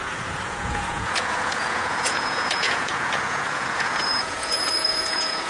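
Farm machinery running steadily, with a few sharp clicks and clanks between about one and a half and three seconds in.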